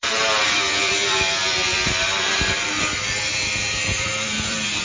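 Electric angle grinder with a cut-off disc cutting into the stainless steel shell of a beer keg: a steady, high-pitched grinding hiss over the motor's whine, starting abruptly just after the start.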